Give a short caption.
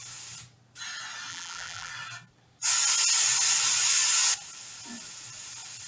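Airbrush hissing as the trigger is worked in short bursts, spraying paint at a fine dot.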